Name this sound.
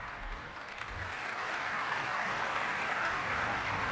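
audience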